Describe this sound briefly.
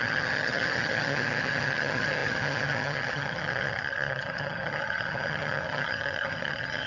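2011 GasGas EC300 two-stroke dirt bike engine running while riding on a dirt track, its revs rising and falling, mixed with a steady rush of wind noise.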